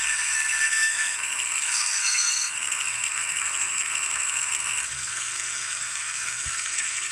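Digitrax sound decoder in an N gauge Class 52 model locomotive playing simulated diesel engine sound through its tiny speaker, thin and tinny with almost no bass. The sound steps down about halfway through and drops away near the end.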